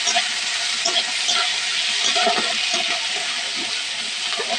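Chopped onions, green chillies and cashews sizzling in hot oil in a metal kadai, stirred with a metal spatula that scrapes and ticks against the pan now and then.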